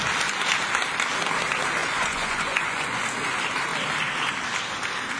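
Large theatre audience applauding: many hands clapping together in a dense, steady patter that eases slightly near the end.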